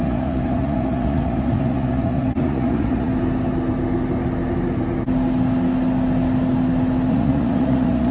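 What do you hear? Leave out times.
Cabin noise inside a Cessna Citation Sovereign (C680) business jet taxiing.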